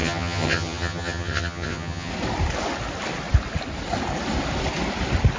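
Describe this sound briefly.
Small waves of Lake Michigan lapping and washing over a stony cobble shoreline, with wind rumbling on the microphone.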